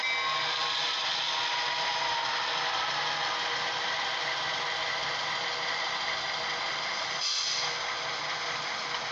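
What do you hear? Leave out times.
Model diesel locomotive's sound decoder playing through its small onboard speaker as the HO-scale FT units run: a steady diesel engine sound.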